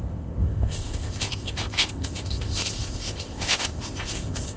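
Trading cards being handled and set down on a wooden tabletop: a run of light scrapes, rustles and taps, the loudest a little past the middle.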